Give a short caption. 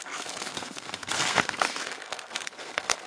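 Clear plastic packaging crinkling and crackling irregularly as hands pull an ornament out of its bag and styrofoam packing.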